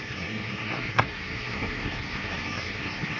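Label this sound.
hoe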